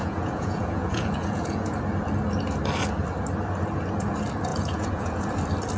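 Close-up eating sounds of fingers picking at rice and fish on a plate: soft wet squishes and scattered small clicks, the strongest about two and a half seconds in, over a steady low hum.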